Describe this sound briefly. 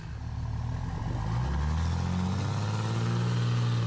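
Straight-piped 5.9 Cummins inline-six turbodiesel in a Dodge Ram pickup revving hard as it spins its tires through loose sand.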